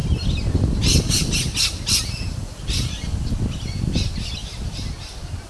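Birds calling, with a quick run of about five high notes about a second in and a few more calls later. Wind rumbles on the microphone throughout.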